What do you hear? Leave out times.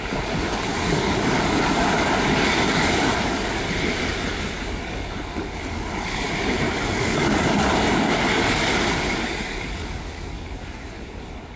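Small Baltic Sea waves washing up a sandy beach.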